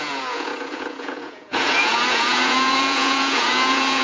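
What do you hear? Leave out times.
Electric mixer grinder motor running at full speed, grinding dried red chillies with a little water into a paste in its small steel jar.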